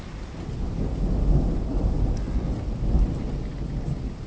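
Storm ambience: rolling thunder rumbling low, swelling about one and a half seconds in, over a steady hiss of rain.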